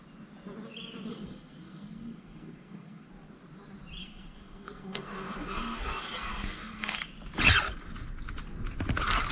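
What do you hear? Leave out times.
A few faint, short, high chirps from the riverbank wildlife.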